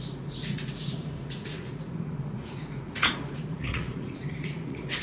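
Cards handled and sorted by hand: soft slides and rustles of card stock, with a sharper card snap about three seconds in and a smaller one near the end.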